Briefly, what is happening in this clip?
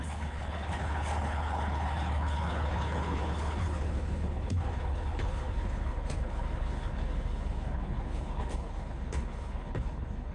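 An engine humming steadily and low.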